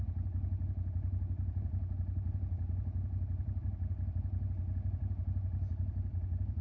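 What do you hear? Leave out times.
ATV engine running steadily at an even speed, without revving.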